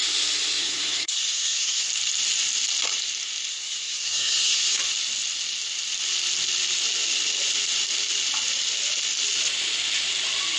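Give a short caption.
Onion, ginger and garlic frying in hot oil in a non-stick wok, sizzling steadily while a spatula stirs and knocks against the pan.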